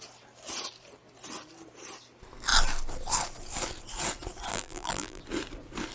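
Rabbit biting and chewing a raw cabbage leaf: a quick run of crisp crunches, about two or three a second, faint at first and louder from about two and a half seconds in.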